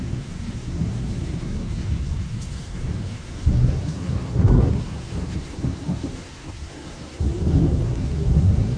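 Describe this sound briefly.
Thunder rumbling on and off.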